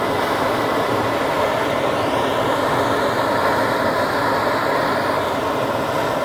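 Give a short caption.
MSR XGK EX pressurised multi-fuel stove burning at a steady full flame under a kettle, with a BernieDawg noise-damper cap fitted over the burner: an even, unbroken rushing noise from the burner jet.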